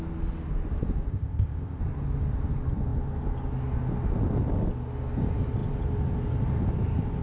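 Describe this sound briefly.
Wind buffeting the camera microphone as a continuous low rumble.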